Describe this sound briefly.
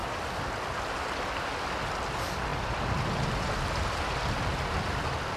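Steady rushing of a shallow mountain stream.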